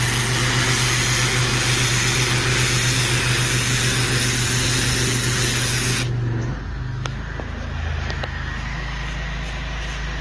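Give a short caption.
Pressure washer spraying a high-pressure water jet against a brick wall: a loud, steady hiss over the steady hum of the machine's engine.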